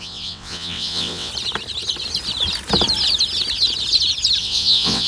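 A crowd of newly hatched chicken chicks peeping constantly in a plastic bucket, a dense stream of short high peeps that gets louder about three seconds in as the bucket is tipped into the brooder. A few dull knocks from the bucket cut through.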